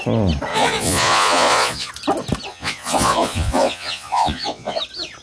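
A flock of domestic chickens, hens, roosters and chicks, clucking and peeping in many short overlapping calls. A loud brief rustle about a second in.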